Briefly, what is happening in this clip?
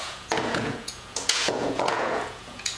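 All-steel CZ pistol being field-stripped by hand.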